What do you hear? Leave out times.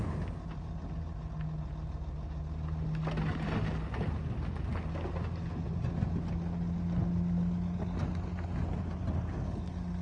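Heavy diesel engines of Komatsu bulldozers and dump trucks running steadily, with several louder noisy stretches on top.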